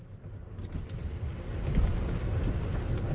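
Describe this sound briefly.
Car cabin noise while driving.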